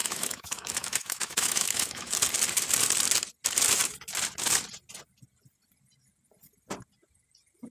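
Plastic bag of wheat flour crinkling and rustling as it is shaken and emptied into a bowl, with the flour pouring out, for about five seconds. Then a few scattered light clicks and taps.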